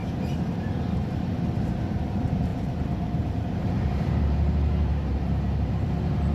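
Scania L94UB Wright Solar single-deck bus heard from inside the saloon while under way: its rear-mounted five-cylinder diesel engine running with road and tyre noise. The low engine drone grows louder about halfway through and holds.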